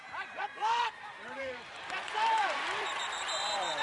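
Several voices shouting and calling out, overlapping, with no clear words: short rising-and-falling yells scattered through the moment.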